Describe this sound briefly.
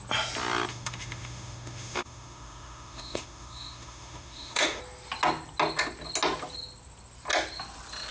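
Hand work on a motorcycle's bodywork and fittings: irregular knocks, clicks and rattles of tools and parts being handled, with a few short scrapes.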